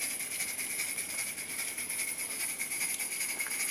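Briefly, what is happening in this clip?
Coal-fired Accucraft K28 2-8-2 live-steam garden locomotive running with its train of cars.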